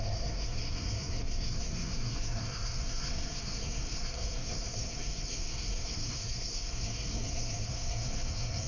Črnotiče, Črni Kal, Slovenia - Cargo train
Cargo train going up the hill and later one locomotive going down. Recorded with Lom Usi Pro.